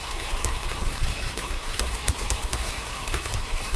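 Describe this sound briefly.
Computer keyboard typing: irregular keystroke clicks while a config file is edited in a terminal text editor, over a steady low rumble.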